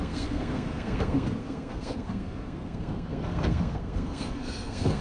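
Wind buffeting the microphone in a steady low rumble, over water splashing against a small boat's hull, with a few faint clicks about two seconds in and near the end.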